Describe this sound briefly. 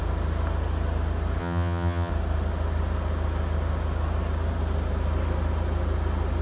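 The Vauxhall Insignia's 2.0 turbo-diesel four-cylinder engine idling steadily: an even low rumble with a hiss over it.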